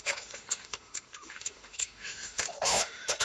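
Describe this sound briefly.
Parcel packaging being torn and pulled open by hand without scissors.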